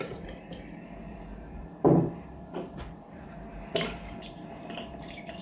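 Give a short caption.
Vodka pouring quietly from a measuring cup into a glass jar of orange peels.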